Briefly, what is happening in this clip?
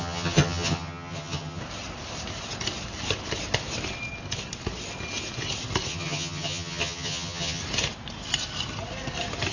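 Wire whisk beating thick cake batter in a ceramic mixing bowl: a steady run of quick clicks and scrapes as the wires hit the bowl.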